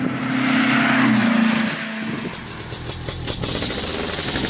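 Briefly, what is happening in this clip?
Vehicle engine running as a car drives, the sound slowly getting louder.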